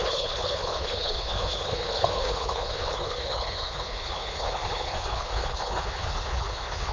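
Small live-steam garden-railway locomotive running past with a steady hiss of steam. There are two faint clicks about two and a half seconds in.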